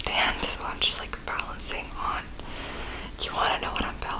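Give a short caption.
A woman whispering steadily close to the microphone, breathy syllables with sharp hissing 's' sounds.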